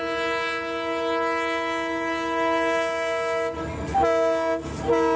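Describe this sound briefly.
Diesel freight locomotive's horn blowing the grade-crossing signal (long, long, short, long) as a multi-note chord, over the rumble of the locomotive and its wheels on the rails.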